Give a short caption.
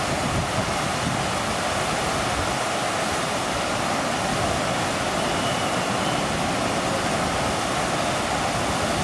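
Steady rush of running water at a water park: an even noise with no pauses.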